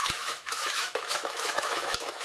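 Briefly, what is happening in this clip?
Hand whisk beating a thick quark cheesecake batter in a plastic bowl: fast, steady clicking and scraping of the wires against the bowl.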